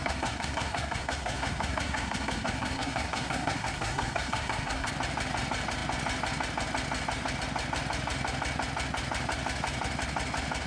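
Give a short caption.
Vehicle engine running steadily at an unchanging speed, with a rapid even beat.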